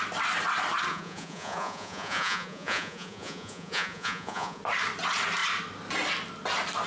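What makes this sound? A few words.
spoon stirring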